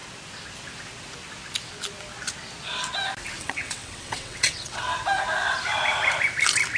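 A chicken clucking in runs of short, rapid calls, louder from about four and a half seconds in, over scattered small clicks and smacks of someone chewing.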